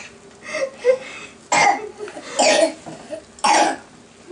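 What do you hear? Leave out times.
A person coughing.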